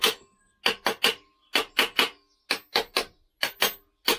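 Steel bar tapping on a Lambretta engine's gearbox hub: sharp metal knocks in quick clusters of two or three, about sixteen in all. Each tap seats the gearbox end plate a little further, closing up the gap on the shim.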